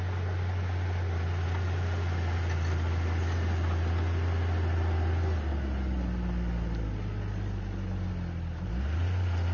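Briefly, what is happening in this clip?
Komatsu D37P bulldozer's diesel engine running under load with a steady deep drone.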